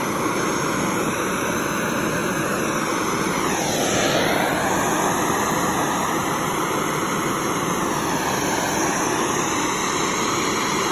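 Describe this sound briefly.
Handheld gas blowtorch flame hissing steadily.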